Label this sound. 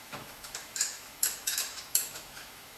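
wire handling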